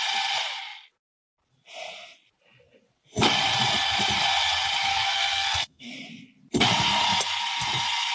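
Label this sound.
hand mixer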